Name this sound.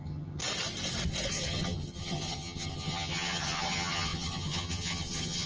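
plastic bag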